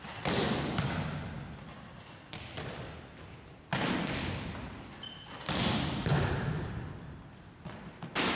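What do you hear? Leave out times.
Volleyball drill.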